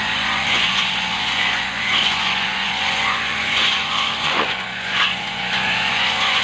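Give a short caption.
Petrol brush cutter running at high speed as its spinning head cuts through grass and weeds in steady sweeps.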